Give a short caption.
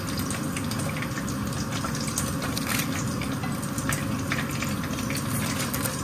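Hot oil sizzling in a frying pan as battered pieces shallow-fry, a steady hiss with many small pops and crackles.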